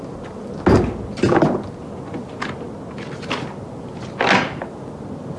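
A briefcase being handled and its latches snapped open: about half a dozen short sharp clicks and knocks, the loudest about half a second in.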